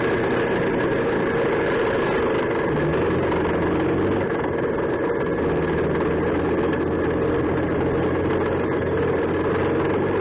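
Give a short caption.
Challenger CRARRV armoured recovery vehicle's Perkins Condor CV12 V12 diesel engine running steadily under way, heard from outside on the hull.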